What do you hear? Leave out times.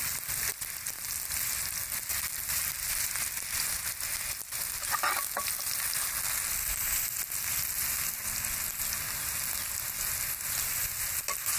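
Sliced onion, red chili and garlic sizzling steadily in oil in a nonstick frying pan.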